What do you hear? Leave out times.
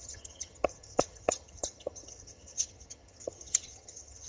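A cat licking a creamy puree treat from a squeeze tube.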